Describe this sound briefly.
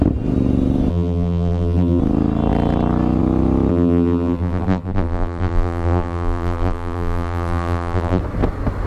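Motorcycle engine accelerating.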